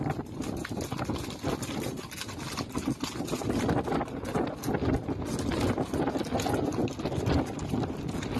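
A herd of horses galloping past on gravel, many hooves drumming in a continuous, irregular clatter over a low rumble.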